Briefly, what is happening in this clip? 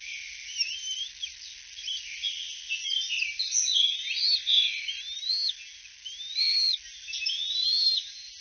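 Outdoor chorus of wild songbirds: many overlapping high chirps and whistled phrases.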